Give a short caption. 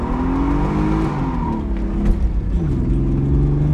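Nissan 300ZX twin-turbo V6 revving up and down while drifting, heard from inside the cabin, with the tyres squealing.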